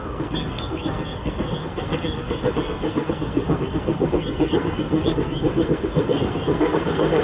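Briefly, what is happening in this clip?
Steam locomotive NM25 hauling carriages and approaching, its rapid exhaust beat and the rumble of the train growing steadily louder.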